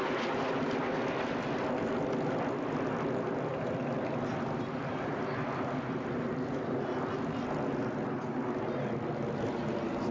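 Jet engine noise from Red Arrows BAE Hawk T1 jets in display flight overhead, heard as a steady, loud rush with a low hum running under it.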